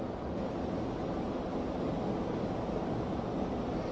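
Steady background noise, an even hiss and low rumble that holds level throughout, with no distinct events.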